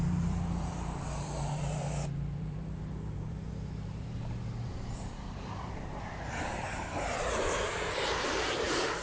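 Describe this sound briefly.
A landscaper's motor-driven power tool running close by, fading as the bike rides past.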